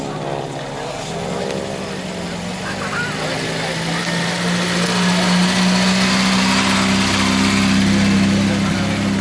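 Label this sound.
car engine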